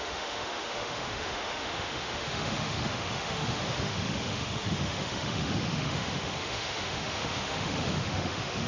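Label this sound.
wind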